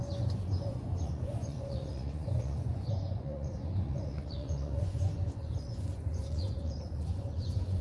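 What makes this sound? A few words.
bird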